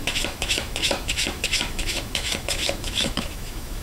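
A deck of tarot cards shuffled by hand: an irregular run of quick card slaps and rustles, several a second.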